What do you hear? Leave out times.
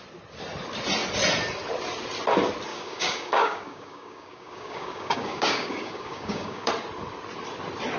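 A heavy curved chopping knife striking raw green mangoes on a wooden block, cutting them into pieces.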